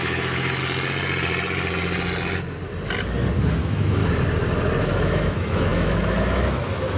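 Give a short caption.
Tatra trial truck's diesel engine revving hard and labouring under load as it crawls over dirt mounds, its pitch rising and falling with the throttle.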